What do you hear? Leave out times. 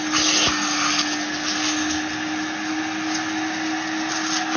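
Janilink portable carpet extractor's vacuum motor running with a steady whine while its clear upholstery tool is drawn over couch fabric.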